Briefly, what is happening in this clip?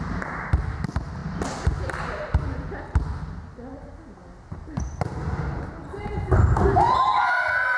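Volleyball play in a sports hall: scattered sharp knocks of the ball being hit and bouncing on the hard floor amid footsteps and voices.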